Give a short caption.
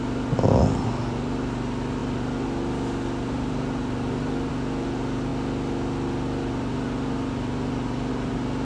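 Steady low machine hum made of several held tones, unchanging throughout.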